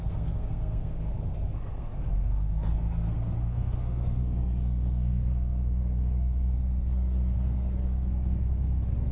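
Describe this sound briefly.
Kenworth truck's diesel engine running under way, heard from inside the cab as a steady low drone over road noise.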